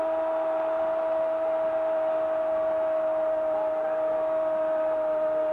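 Argentine football commentator's drawn-out goal cry, a single shouted "gooool" held on one steady pitch, marking a goal just scored.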